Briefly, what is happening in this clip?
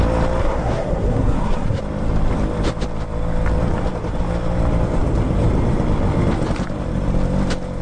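Suzuki Max 100's single-cylinder two-stroke engine running under way on a dirt track.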